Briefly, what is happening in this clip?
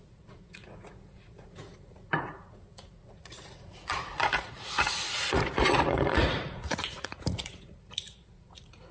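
A ceramic dinner plate knocking and scraping on a glass stovetop, with rubbing and knocks from the camera being handled.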